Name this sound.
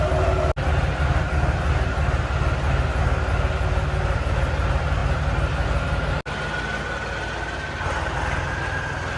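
tractor engine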